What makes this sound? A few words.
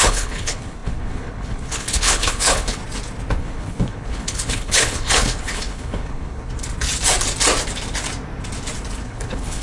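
card pack wrapper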